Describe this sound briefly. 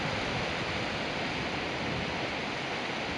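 The Severn Bore tidal wave surging upriver: a steady rush of breaking, churning water.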